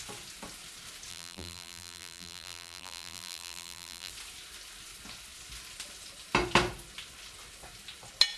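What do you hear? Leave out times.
Chopped spring onion sizzling steadily in a frying pan as it is stirred.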